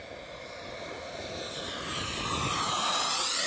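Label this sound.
aircraft engine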